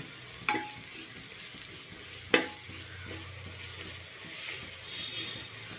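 Onions, green chillies and spice powders frying quietly in oil in an aluminium pressure cooker while a spoon stirs them, a soft steady sizzle as the masala is sautéed. The spoon knocks against the side of the pot twice, the louder knock about two and a half seconds in.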